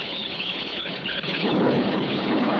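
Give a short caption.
Tanks on the move, their tracks squealing and clattering over the engine noise.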